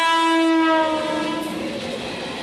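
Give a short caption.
Electric locomotive horn sounding one long blast as the train approaches, opening with a brief higher note and growing louder.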